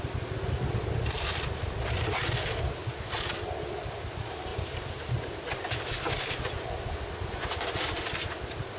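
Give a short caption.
Scattered light clicks and rustles of hand sowing: sugar beet seeds picked from a clear plastic container and set into the cells of a plastic seed tray.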